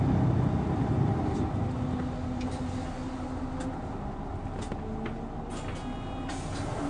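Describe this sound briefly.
Isuzu Erga city bus heard from inside the cabin.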